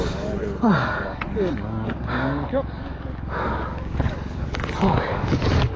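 Downhill mountain-bike race run: a steady rumble of wind and bike rattle with sharp knocks, broken by several short vocal cries or whoops that fall steeply in pitch.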